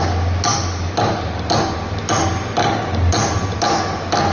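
A small hammer tapping a universal-joint cross and bearing cap into the driveshaft yoke, in repeated sharp metallic strikes about two a second, over a steady low hum.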